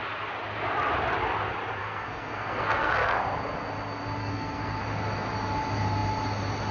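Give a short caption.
Boeing C-17 Globemaster III's four Pratt & Whitney F117 turbofan engines, loud in a low flying-display pass.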